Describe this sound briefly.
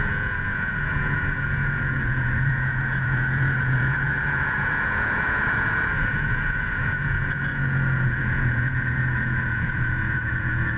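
A modified race car's engine at racing speed, heard from a camera on its hood.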